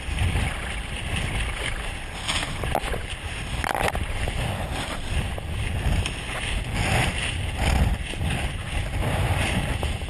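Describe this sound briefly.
Wind rushing over the microphone of a paraglider pilot coming down under a deployed reserve parachute, a steady low rumbling hiss.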